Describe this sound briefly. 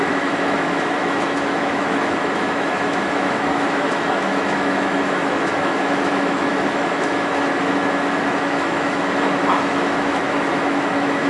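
Ring rolling machine running as it rolls a red-hot steel ring.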